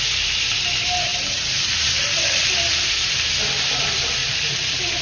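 Silver pomfret frying in olive oil in a pan: a steady sizzle.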